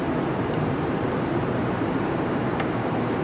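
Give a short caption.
Steady, even mechanical hum of background machinery.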